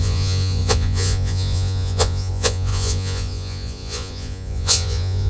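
Scissors snipping through a chicken's wing flight feathers: a handful of short, sharp snips spread out over several seconds.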